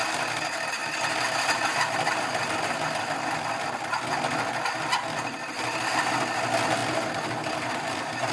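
Power drill running a hole saw that is cutting through a metal panel: a steady grinding hiss with a whine.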